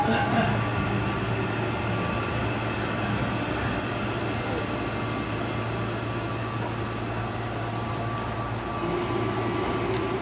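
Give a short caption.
Onboard sound of a JR Kyushu 305 series electric train.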